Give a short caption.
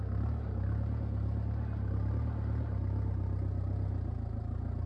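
Kubota M6240 tractor's four-cylinder diesel engine running steadily under load while pulling a disc plough through dry soil, with a low, even hum.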